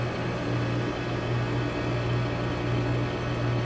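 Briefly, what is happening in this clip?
Trane heat pump outdoor unit running in forced defrost: the compressor runs with a steady low hum while the outdoor fan stays stopped, as it should during the defrost cycle.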